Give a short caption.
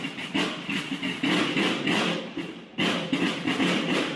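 Snare drums of a Mexican banda de guerra playing a fast, dense march cadence.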